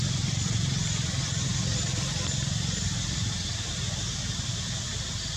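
Steady low rumble of a motor engine running at a distance, easing off slightly in the second half. Faint high chirps sound now and then over it.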